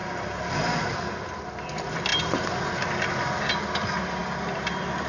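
Jeep Wrangler YJ engine running at low revs as the Jeep crawls over rocks, swelling briefly about half a second in. Several sharp clicks and knocks sound over the engine.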